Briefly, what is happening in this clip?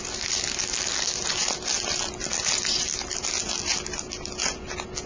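Foil wrapper of a trading-card pack being torn open and crinkled by hand.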